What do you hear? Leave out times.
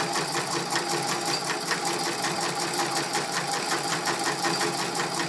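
Singer 127 vibrating-shuttle treadle sewing machine stitching through a quilt.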